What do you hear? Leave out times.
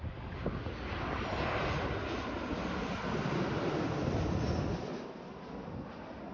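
Jet noise from a TUI Boeing 737's twin turbofan engines passing low overhead on final approach, gear down.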